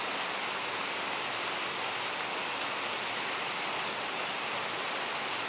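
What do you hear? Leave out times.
Steady rush of water flowing through a salmon hatchery's tanks and channels.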